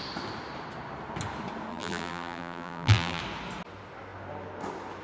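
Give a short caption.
Basketballs bouncing and thudding on a hardwood gym floor during a shooting drill, a dozen or so sharp, irregular impacts that echo in the large hall. Between them come several stretches of high squeaking from sneakers on the floor.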